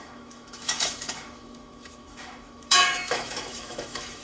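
Utensil knocking against a stainless-steel soup pot: a few light knocks about a second in, then one loud ringing clank about three seconds in, followed by stirring scrapes and clicks in the pot of diced onion and carrots. A faint steady hum runs underneath.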